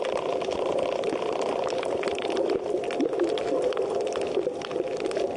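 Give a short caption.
Underwater sound picked up by a camera on a coral reef: a steady, wavering drone of water noise, peppered with many short, sharp clicks.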